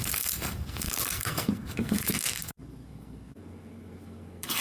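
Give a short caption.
Hands squeezing, stretching and pressing slime, giving quick runs of crackles, pops and crunches; the slimes include a textured rainbow slime and one packed with small beads.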